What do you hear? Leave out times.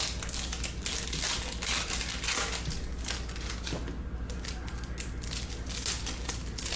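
Foil trading-card pack wrappers crinkling and crackling in irregular bursts as packs are opened and the cards handled.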